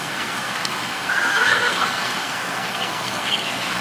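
A horse whinnies once, a short wavering call about one and a half seconds in. A few short, high chirps follow near the end.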